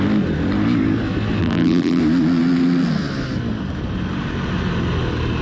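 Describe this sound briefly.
Engines of racing vehicles running continuously.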